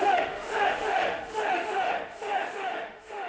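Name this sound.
crowd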